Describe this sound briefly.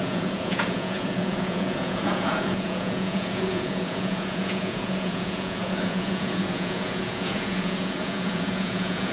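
Steady low hum of running kitchen equipment.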